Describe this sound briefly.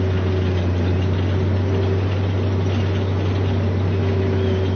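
Heavy diesel engine of earthmoving machinery running steadily: a constant low drone with an even hum above it, with no revving or change in pitch.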